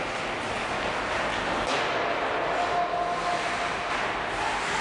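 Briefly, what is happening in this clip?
Ice hockey play in an indoor rink: sticks and puck clacking and thudding against the ice and boards, with players and onlookers calling and shouting in drawn-out cries that echo around the hall.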